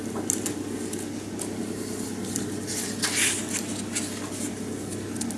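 Paper rustling as the pages of a poetry book are leafed through by hand: a few short, soft rustles, the longest about halfway through, over a steady low room hum.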